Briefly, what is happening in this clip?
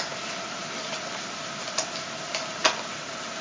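A handful of faint, scattered clicks and taps from handling a small battery-operated plastic light set, over quiet room tone with a faint steady hum.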